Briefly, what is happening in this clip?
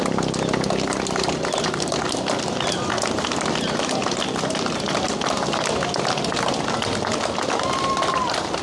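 Many boots of a marching column tramping on a wet road, a dense, steady stream of footfalls, with spectators talking in the background.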